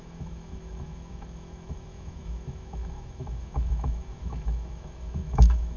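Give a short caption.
Water slapping against a plastic fishing kayak's hull with scattered small knocks.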